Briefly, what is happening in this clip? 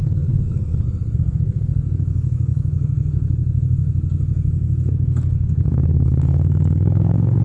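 Yamaha MT-07's parallel-twin engine running under way, heard with no wind noise. Its note climbs under acceleration, drops sharply as if through gear changes, and falls back as the throttle eases, several times over.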